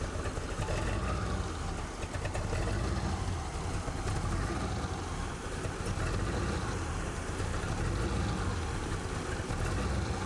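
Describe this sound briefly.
Supercharged Chevy 350 V8 in a Mazda REPU pickup idling with a rough, pulsing beat.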